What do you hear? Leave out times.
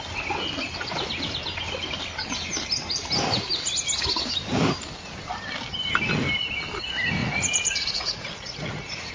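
Cattle grazing, tearing off grass in irregular bites and chewing. Birds chirp and sing throughout.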